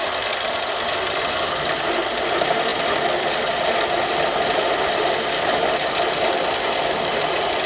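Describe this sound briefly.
Central Machinery mini lathe running with a carbide tool facing the cut end of a bolt in the chuck: a steady motor and cutting noise.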